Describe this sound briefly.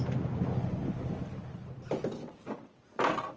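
A boat engine runs steadily with a low hum and some wind.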